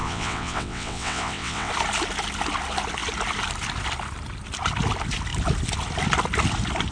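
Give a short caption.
Shallow muddy water splashing, sloshing and trickling as people wade and work through it by hand.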